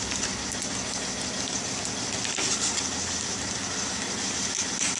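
Scissors snipping and working at the tape seal of a cardboard trading-card box: a sharp click about two and a half seconds in and a few more near the end, over a steady background hum.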